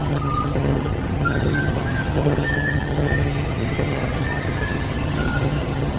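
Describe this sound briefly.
Shopping-mall ambience with an escalator running: a steady low rumble, with faint short high notes at changing pitches above it.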